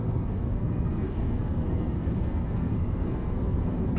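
In-cabin driving noise of a 1995 Audi A6 estate with a 2.8-litre V6, cruising on an open road: a steady, even low rumble of engine and road noise.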